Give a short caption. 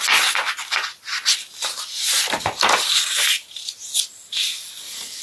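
A sheet of paper handled and folded on a wooden table: intermittent rustling and sliding as it is smoothed and creased, with a few sharp clicks.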